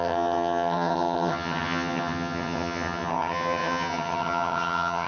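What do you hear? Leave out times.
A radio-controlled speed boat's motor running at high speed, a steady high-pitched whine.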